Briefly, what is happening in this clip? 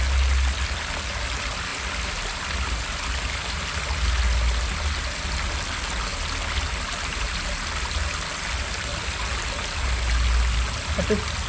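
Steady rushing of water spilling over a small irrigation weir into a shallow stream, with a low rumble that comes and goes.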